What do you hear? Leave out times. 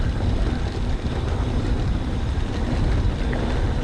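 Wind buffeting the microphone over the steady rumble of a 2018 Trek Fuel EX 7 mountain bike rolling along grass and dirt singletrack.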